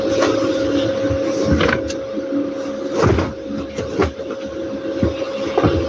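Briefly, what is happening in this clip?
Bedding being handled: blankets rustling and a few soft thumps as the bed is smoothed and patted.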